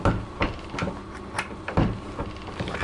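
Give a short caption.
Hand press setting small rivets around a stone set in leather: sharp metallic clicks and clacks of the press and studs.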